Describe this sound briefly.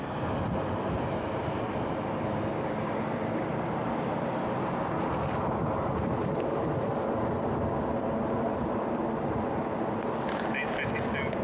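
Diesel locomotive engines of a trio of EMD yard locomotives droning steadily as the train approaches slowly from a distance.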